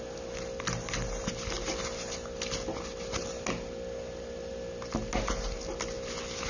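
Hands kneading and pressing homemade glue slime: a few scattered sticky clicks and squishes over a faint steady hum.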